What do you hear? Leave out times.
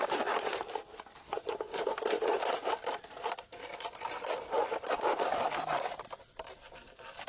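Thin plastic water bottle being sawn and scraped through with a machete: a dense crinkling, crackling scrape that comes in three spells with short breaks.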